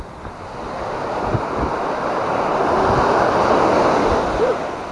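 Small surf breaking and washing up a sandy beach, swelling to its loudest about three to four seconds in and then easing, with wind buffeting the microphone.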